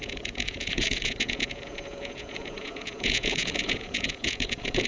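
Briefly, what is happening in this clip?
Mountain bike riding over a dry-leaf-covered dirt trail: tyres crackling over leaves and dirt, with rattling and sharp knocks over bumps.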